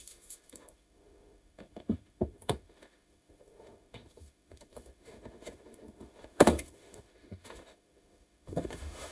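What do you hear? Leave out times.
Hands handling a cardboard cake box: scattered clicks, taps and rustling of cardboard, paper and string as the tie is undone and the lid opened, with a few sharper knocks.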